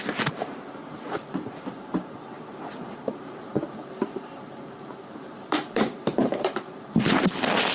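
Handling noise: scattered light knocks and clicks, two sharper clicks about six seconds in, then a loud rustling scrape lasting about a second.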